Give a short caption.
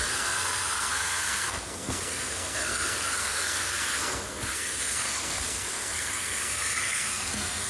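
Carpet-cleaning extraction wand hissing steadily as it sprays water at about 450 PSI into stair carpet and vacuums it back up.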